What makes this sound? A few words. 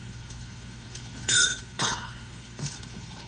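mixing bowl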